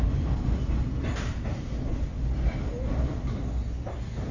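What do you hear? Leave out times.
Argo Parahyangan passenger train running on the rails, heard from inside the carriage: a steady deep rumble with irregular clicks and knocks of the wheels over rail joints.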